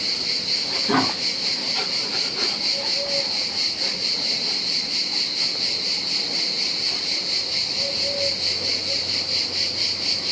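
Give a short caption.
Crickets chirping in a steady, fast-pulsing high trill.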